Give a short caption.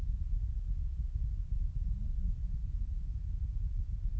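Low, unsteady rumble of wind buffeting the microphone.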